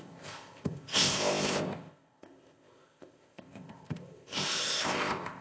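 DeWalt cordless drill driving a short screw through a metal angle bracket into a drawer corner, in two runs of about a second each with a few light clicks between. As the screw tightens it pulls the loose drawer side tight against the bracket.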